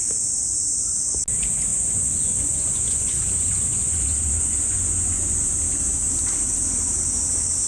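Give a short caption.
A steady, high-pitched drone of insects, unbroken, over a low background rumble.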